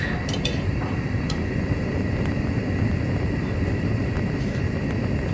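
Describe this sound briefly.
Steady rumbling factory noise with a thin high whine running through it and a few faint knocks.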